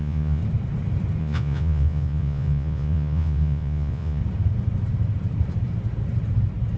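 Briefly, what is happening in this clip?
Airliner on its landing rollout heard from inside the cockpit: a steady low rumble of the wheels on the runway and the engines.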